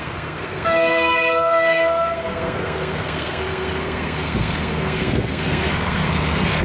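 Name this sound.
freight train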